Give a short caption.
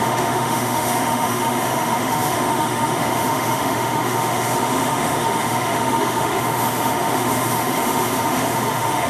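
Small step-pulley wood lathe running steadily, a constant motor hum with several held tones. Faint high scratching comes and goes as hands work the spinning rosewood piece.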